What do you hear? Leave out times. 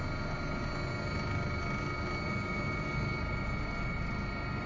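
Helicopter cabin noise heard from inside while taxiing after landing.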